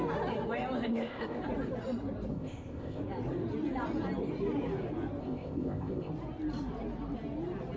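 Indistinct chatter of many people talking at once, overlapping voices with no single speaker standing out.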